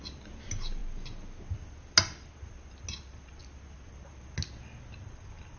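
Metal fork clicking and scraping against a nonstick frying pan while spaghetti is twirled, with one sharp click a little under two and a half seconds in and a few lighter ones after it.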